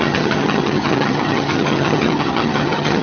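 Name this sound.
freight train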